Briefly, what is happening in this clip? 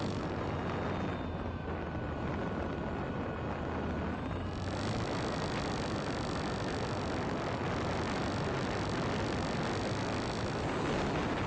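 Electric motor and propeller of an RC Stearman biplane running, with heavy wind rush over the onboard camera's microphone.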